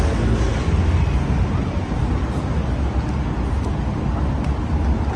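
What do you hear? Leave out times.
Road traffic on a city street: a steady low rumble.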